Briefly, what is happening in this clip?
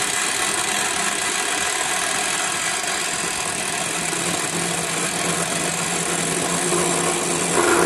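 Parkside direct-drive pillar drill used as a mill.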